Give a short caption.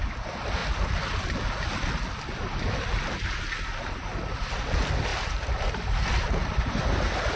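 Wind buffeting the microphone over water washing along the hull of a small yacht under sail, in uneven gusts with no engine.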